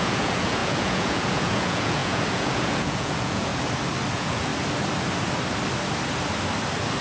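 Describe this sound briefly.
Whitewater river rapids rushing steadily around boulders.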